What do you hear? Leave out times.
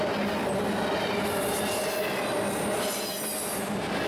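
Double-stack container well cars of a Union Pacific freight train rolling past.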